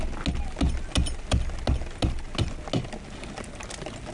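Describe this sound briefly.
Sharp, irregular taps and clinks of glass and hard tools as a pane is set into a window opening with plaster.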